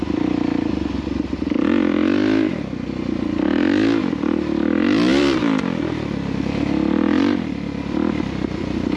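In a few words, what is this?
motorcycle engine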